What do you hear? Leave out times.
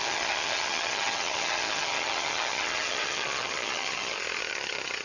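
Saito FA-65 four-stroke glow engine turning a 12x6 propeller on its first run after a rebuild.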